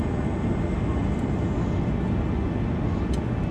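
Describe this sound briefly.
Steady cabin noise inside a descending Boeing 737 MAX 8 airliner: the low rumble of its CFM LEAP-1B turbofan engines and the rush of air over the fuselage.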